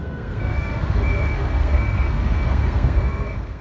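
Heavy construction crane working, its engine giving a steady low rumble that grows louder about half a second in. A thin, steady high tone sounds over it from about half a second in until shortly before the end.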